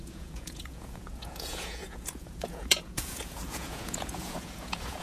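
A man chewing a mouthful of crispy bacon and fried eggs, with scattered light clicks.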